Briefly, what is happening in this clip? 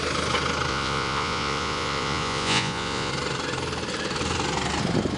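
Tractor diesel engine running steadily while its front loader handles logs.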